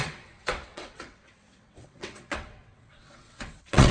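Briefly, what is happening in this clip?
Flat's front door being unlocked and opened: a series of separate clicks and knocks from the lock, handle and door.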